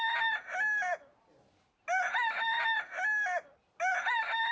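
A rooster crowing: the same crow heard three times, about two seconds apart, each call a short rising note followed by a long held note.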